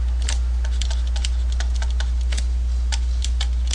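Stylus clicking and tapping on a tablet screen while writing by hand: sharp irregular clicks, two or three a second, over a steady low hum.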